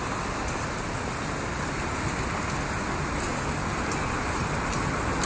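Steady city traffic noise from nearby streets, an even wash of passing cars growing slightly louder towards the end.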